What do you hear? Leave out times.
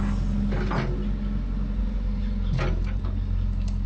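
Kobelco excavator's diesel engine running steadily under load while it clears brush.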